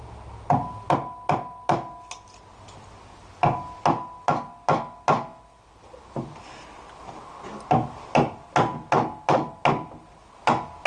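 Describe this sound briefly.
Claw hammer striking a chisel to cut a notch in a wooden floorboard.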